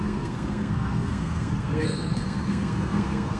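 Steady low rumble of room noise in an indoor squash court, with a brief high squeak of a sneaker on the wooden court floor a little after one and a half seconds in.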